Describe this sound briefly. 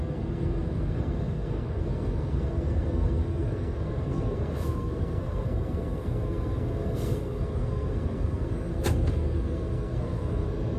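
Train locomotive cab while running: a steady low rumble of engine and wheels on the rails, with a faint steady whine and a few sharp clicks.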